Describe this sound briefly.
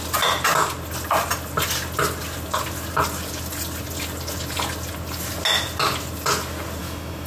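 Kitchen knife chopping napa cabbage on a cutting board.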